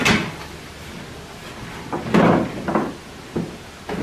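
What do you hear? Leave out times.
Hands working the plastic body panels of a 2013 Arctic Cat F1100 snowmobile: irregular plastic clacks and knocks.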